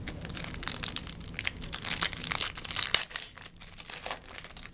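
Foil trading-card pack wrapper being torn open and crinkled by hand: a dense run of irregular crackles, thickest about one and a half to three seconds in, stopping just before the end.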